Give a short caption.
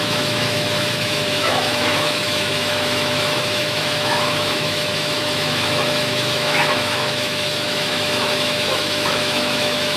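Gas-fired drum coffee roaster running.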